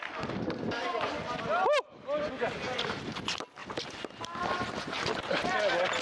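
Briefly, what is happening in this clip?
Players calling out to each other during a pickup basketball game, with a basketball bouncing on an outdoor concrete court in sharp knocks.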